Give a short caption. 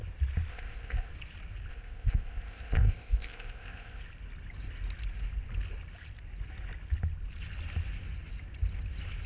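Strong wind buffeting the microphone over the hiss and slap of choppy sea water against a sea kayak's hull.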